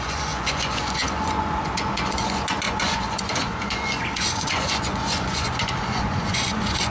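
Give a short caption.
Metal tongs clinking and scraping against a small titanium wood stove and the burning wood inside it, a run of irregular sharp clicks as the wood is moved around in the firebox.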